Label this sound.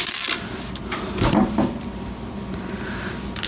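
canvas wrap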